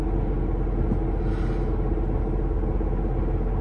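Steady low rumble of a car engine idling, heard inside the car's cabin.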